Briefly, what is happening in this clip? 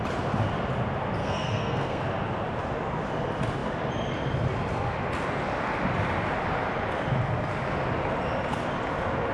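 Badminton hall din: a steady hubbub of many voices across a large echoing hall. Scattered sharp racket-on-shuttlecock hits and short shoe squeaks on the wooden court run through it.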